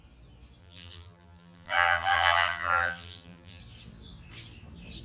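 A rooster crowing once, about one and a half seconds in, a harsh call lasting a little over a second.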